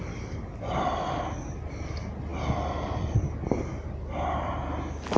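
A man breathing heavily as he walks, three breaths about a second and a half to two seconds apart. A louder rustling noise starts near the end.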